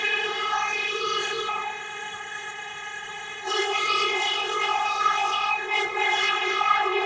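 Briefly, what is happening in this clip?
Vande Bharat Express horn sounding over a steady rushing noise.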